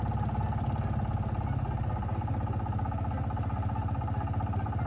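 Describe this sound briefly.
Engine of a small wooden fishing boat running at a steady speed while the boat is under way.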